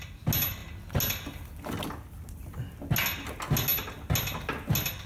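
Sharp metallic clanks and clinks, about seven in an uneven rhythm roughly every half-second to second, as the engine hanging on an engine crane is worked into line with the transmission bell housing.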